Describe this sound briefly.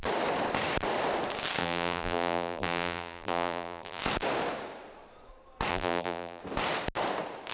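A 20-shot firework cake firing: a rapid string of loud bangs from shots and their bursts overhead.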